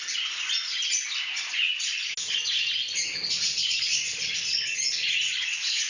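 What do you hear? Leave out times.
Budgerigars chattering: a dense, continuous warbling of many quick chirps, with a couple of brief lulls.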